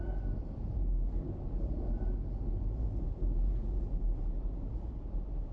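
Hong Kong Light Rail Phase 5 light rail vehicle running at speed, heard from inside the cabin: a steady low rumble of wheels on the track, with a faint high whine briefly near the start.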